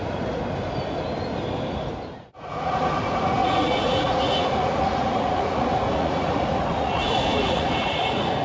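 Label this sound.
traffic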